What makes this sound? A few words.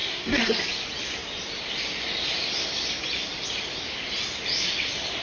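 birds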